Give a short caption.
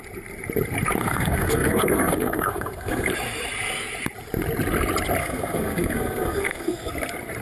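Scuba regulator exhaust bubbles rumbling and gurgling, heard underwater through a camera housing.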